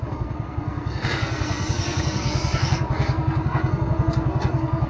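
Motor scooter engine running at low speed with a rapid, even putter as it rides up slowly.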